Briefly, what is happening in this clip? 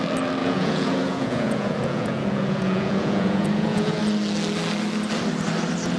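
Several stock car engines running together as a pack laps a shale oval, their pitch rising and falling with the throttle.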